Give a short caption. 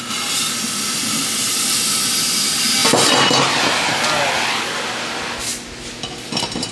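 Cutting torch hissing steadily as it cuts through the steel wall of a refrigerant cylinder.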